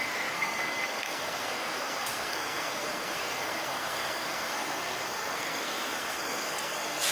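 Outdoor woodland ambience: a steady hiss with a thin, high, continuous insect drone, a few faint clicks, and a sharper click or rustle near the end.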